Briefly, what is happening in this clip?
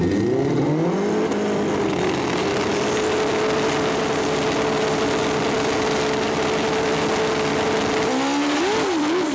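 Two Pro Street drag-racing motorcycles idling steadily on the starting line.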